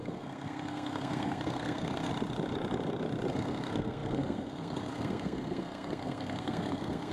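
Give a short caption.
22 hp Mitsubishi compact tractor's diesel engine running steadily while pulling a seed drill through tilled soil.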